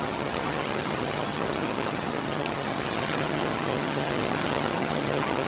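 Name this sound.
ocean waves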